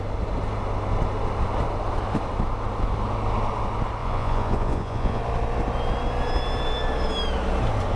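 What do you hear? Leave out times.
Honda VFR1200X Crosstourer's V4 engine running steadily under way, mixed with wind and road rush.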